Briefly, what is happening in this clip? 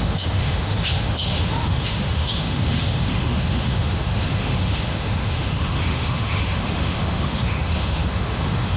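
Steady high-pitched insect chorus.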